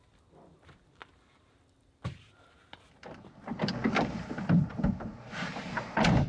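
Bumps, knocks and rustling of someone moving about inside a pickup-bed camper shell, with two heavy thuds, the louder one near the end, like a hatch or door being shut.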